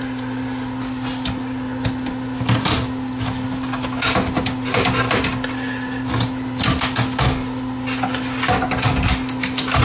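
Scattered metallic clicks and taps from a screwdriver and hands working on the mechanism of an open cassette deck, at irregular intervals, over a steady low hum.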